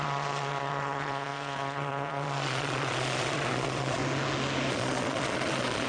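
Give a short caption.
Pilatus PC-12 NG single-engine turboprop running on the ground while taxiing and lining up, a steady loud turbine whine with propeller drone.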